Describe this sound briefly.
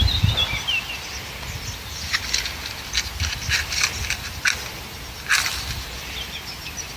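Matches being struck and held to a sheet of paper to set it alight.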